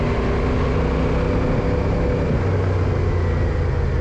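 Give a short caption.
Steady traffic and road noise heard from a bicycle.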